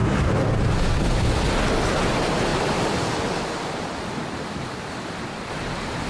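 Surf washing on a beach, a wash of noise with a low rumble that ebbs away and swells again near the end.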